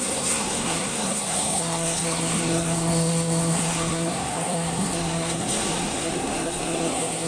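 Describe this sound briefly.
Automatic facial tissue production line machinery running: a steady mechanical hum of several held tones over a high hiss.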